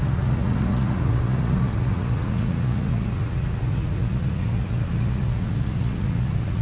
Crystal Bridges Museum of American Art, Bentonville, Arkansas, USA - West Walkway
Sunset along the West Walkway at Crystal Bridges Museum of American Art